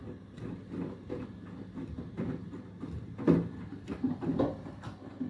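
Beko WTK104121W front-loading washing machine tumbling a wet wash load on its Eco 40 cycle: laundry sloshing and flopping in the water inside the drum, with irregular soft thuds and a few stronger knocks in the second half.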